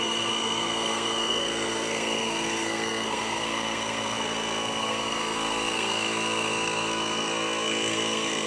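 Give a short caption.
Kobalt portable electric air inflator running steadily, pumping air into a plastic-bottle water rocket to build launch pressure.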